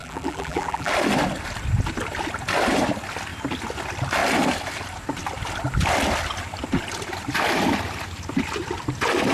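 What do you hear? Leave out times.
Muddy water being bailed by hand with a plastic bucket.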